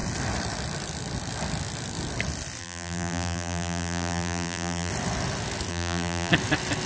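Handheld flamethrower spraying a continuous jet of burning fuel, a steady rushing noise that eases briefly about two and a half seconds in. A sharp snap comes near the end.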